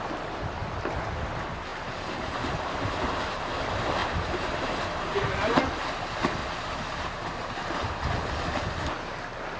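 Wind buffeting the microphone over the wash of open-sea waves, with two short knocks about five and a half and six seconds in.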